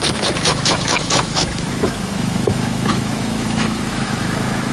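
A knife scraping along a pike on a wooden board: quick, even strokes about five a second that stop a little under two seconds in. A single sharp click follows, over a steady low hum.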